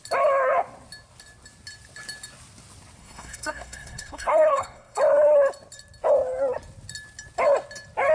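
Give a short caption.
A beagle bays in short repeated calls that come in bunches.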